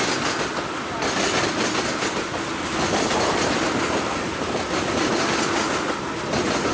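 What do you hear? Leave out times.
Freight train of tank cars rolling past close by, its wheels clacking in a repeated rhythm over the rail joints over a steady rumble.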